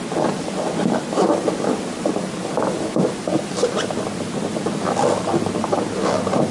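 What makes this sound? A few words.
balloon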